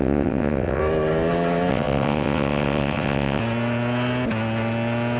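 Ducati Panigale V4 R WorldSBK superbike's V4 engine, heard onboard at racing speed. The pitch drops slightly at first, then climbs steadily under acceleration, broken briefly about half a second in and again about four seconds in.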